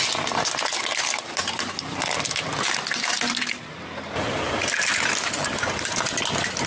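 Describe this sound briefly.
Hollow plastic toy ducks cracking and crunching under a car tyre as they are crushed.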